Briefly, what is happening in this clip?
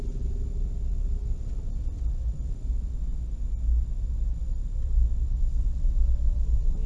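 Steady low drone of a Suzuki Every kei van's small three-cylinder engine and tyres, heard inside the cabin while it drives downhill.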